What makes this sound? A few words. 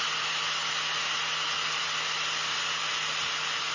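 angle grinder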